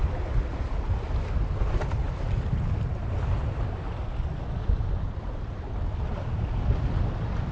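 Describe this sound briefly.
Wind buffeting the microphone, with sea waves washing and splashing against the concrete tetrapods of a breakwater.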